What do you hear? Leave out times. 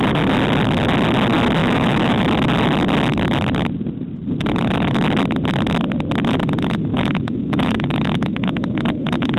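Wind buffeting the microphone of a camera carried on a moving mountain bike: a loud, steady rumble.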